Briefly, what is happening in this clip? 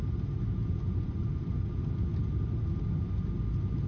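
Cabin noise inside a Boeing 777-300ER on approach: a steady deep rumble of airflow and its GE90 engines, with a thin, even whine above it.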